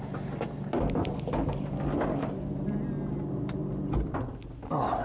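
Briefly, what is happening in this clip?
Knocks, clicks and rustling as a man climbs onto a step stool and reaches behind a washer and dryer to unplug a freezer's cord. A steady electrical hum.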